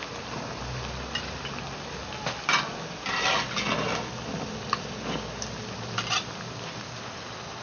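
Potato-and-tuna patties frying faintly in hot oil in a clay cazuela, with a few soft scrapes and clicks of a metal slotted spatula against the pot as patties are lifted out, the longest scrape about three seconds in.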